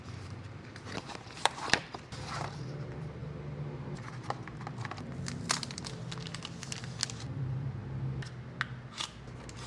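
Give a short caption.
Plastic wrap and cardboard packaging of a camera box being handled and opened: crinkling, tearing and rustling, with scattered sharp clicks and crackles.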